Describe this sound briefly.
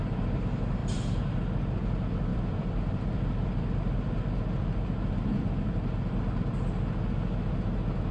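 Semi-truck's diesel engine running steadily, heard from inside the cab.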